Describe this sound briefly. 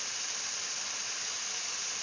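A small waterfall pouring into a pool makes a steady rushing hiss.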